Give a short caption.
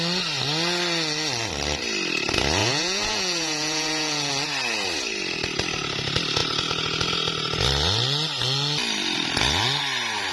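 STIHL MS 382 two-stroke chainsaw cutting through a large felled tree trunk, its engine pitch dipping and climbing again and again as the chain bites and frees.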